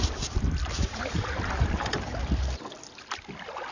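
Wind buffeting the microphone, with rubbing, scraping and clicking from a styrofoam cooler lid being handled and lifted off. The wind rumble drops away suddenly about three seconds in, leaving fainter scrapes.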